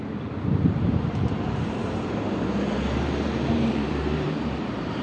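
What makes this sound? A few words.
engine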